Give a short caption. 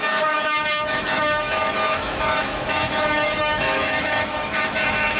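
Vehicle air horn sounding in a run of pulsing blasts, several tones at once.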